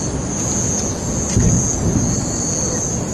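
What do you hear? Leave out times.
Crickets trilling faintly and steadily at a high pitch.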